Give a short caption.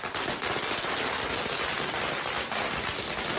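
A 10,000-wala firecracker string going off in a rapid, unbroken chain of sharp bangs.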